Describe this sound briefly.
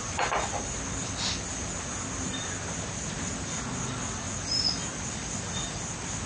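Steady high-pitched chirring of night insects, with about seven sharp knocks and clicks scattered through it.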